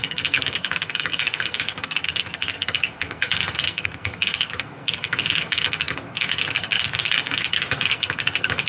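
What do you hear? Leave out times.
Fast continuous typing on a plateless W1-AT mechanical keyboard with lubed Gateron Cream Soda switches and GMK keycaps. It is a dense stream of keystrokes broken by a few brief pauses.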